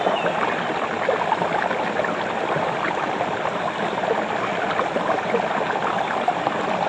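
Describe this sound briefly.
Freshwater stream running, a steady rushing wash of water.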